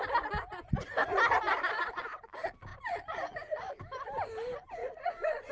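Voices laughing and giggling, several short laughs one after another, denser in the first couple of seconds and thinning out after.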